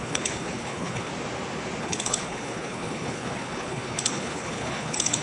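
Computer mouse button clicking in quick pairs and short clusters, four times a second or two apart, over a steady hiss. The pairs are double-clicks opening folders and a file.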